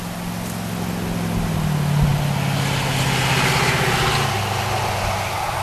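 A motor vehicle's engine passing by. It grows louder to a peak about two seconds in, its pitch falling, then fades.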